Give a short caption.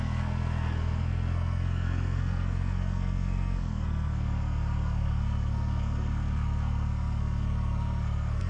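Kubota compact tractor's diesel engine running steadily, its hum changing pitch abruptly a few times.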